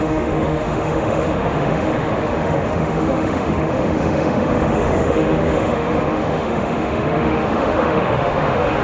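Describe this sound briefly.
Boeing 787 airliner on final approach.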